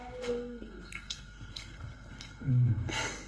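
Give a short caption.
People eating momos with chopsticks: small scattered clicks of chopsticks against plates and chewing, between short wordless voice sounds and hums.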